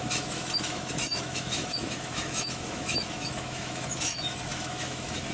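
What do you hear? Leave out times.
John Deere 5105 tractor's three-cylinder diesel engine running steadily under load as it pulls a potato planter, with scattered light clicks and rattles from the planter's metal mechanism.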